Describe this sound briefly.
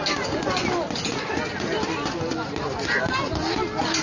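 Boxing gloves hitting a hanging heavy bag in a run of quick punches, with several people's voices talking and calling over them throughout.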